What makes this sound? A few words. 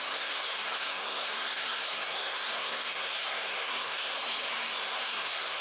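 steam locomotive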